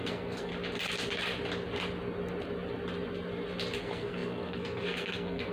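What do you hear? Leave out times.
Crisp cream-filled Dewberry sandwich biscuit being crunched and chewed.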